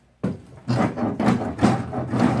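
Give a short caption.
Hand rasp stroking rapidly back and forth across a hardwood axe handle, shaping it down.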